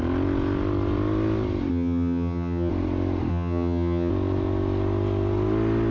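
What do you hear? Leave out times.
Single-cylinder dual-sport motorcycle engine heard from the rider's seat on a dirt track, its pitch rising and falling again and again as the throttle opens and closes. A steady rushing noise of wind and tyres runs beneath.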